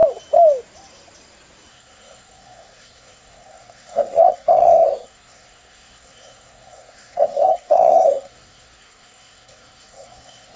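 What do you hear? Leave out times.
Spotted dove cooing.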